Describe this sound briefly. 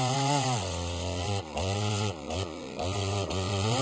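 Stihl MS462 two-stroke chainsaw, its square-ground chain ripping lengthwise along the grain of a white fir log. The engine pitch rises and falls over and over as the chain digs in and frees.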